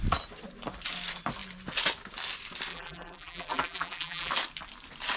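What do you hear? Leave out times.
Irregular rustling and crinkling.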